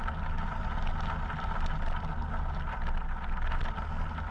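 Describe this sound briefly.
Arctic Cat vehicle driving at a steady pace, its motor holding a constant whine over a heavy low rumble of wind and bumps on the hood-mounted camera.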